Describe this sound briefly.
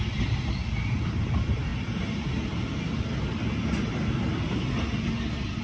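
Container freight wagons rolling past, their wheels making a steady low rumble on the rails.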